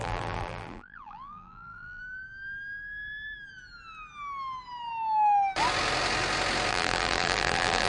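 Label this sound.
siren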